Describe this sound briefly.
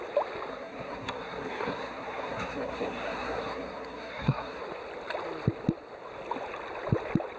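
Water rushing and gurgling along a sailboat's hull as it sails.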